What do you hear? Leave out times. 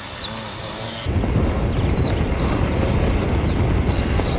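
A wildebeest herd galloping over grassland.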